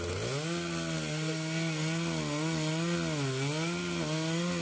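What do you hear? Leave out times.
Gasoline chainsaw cutting through a felled palm trunk.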